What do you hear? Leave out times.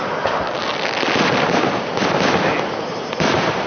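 Aerial fireworks shells bursting.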